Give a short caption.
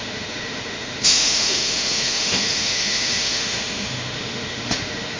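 Automatic baking-cup forming machine cycling.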